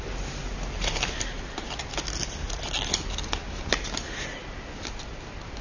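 Shirts on hangers being pushed along a clothing rack by hand: fabric rustling, with a string of light clicks and scrapes from the hangers.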